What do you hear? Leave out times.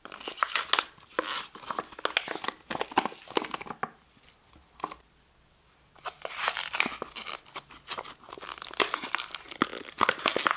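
Foam beads and slime being tipped and squeezed out of thin plastic tubs onto a mound of slime, making crackly, crinkling, squelching handling noise.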